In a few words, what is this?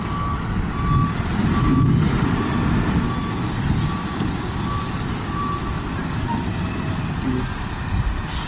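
garbage truck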